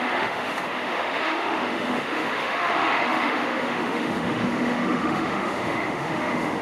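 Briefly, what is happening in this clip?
Boeing 747 Dreamlifter's four turbofan engines running with a loud, steady jet roar as the freighter rolls along the runway.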